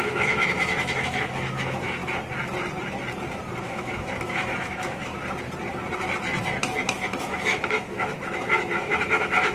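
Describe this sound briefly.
A thin stick stirring baking powder into molten brown sugar in a nonstick frying pan, scraping and ticking against the pan.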